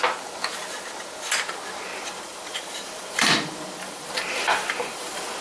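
Plastic building-brick toy fire truck handled by hand: scattered clicks and taps of plastic parts, about six in all, the loudest a sharper knock about three and a half seconds in.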